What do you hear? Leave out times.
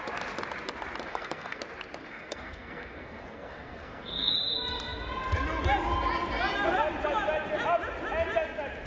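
Coaches and spectators shouting unclear words during a freestyle wrestling bout, echoing in a large gym, with thuds of the wrestlers' feet and bodies on the mat.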